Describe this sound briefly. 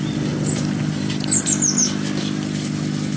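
Small songbird chirping.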